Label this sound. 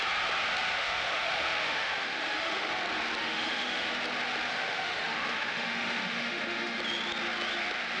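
crowd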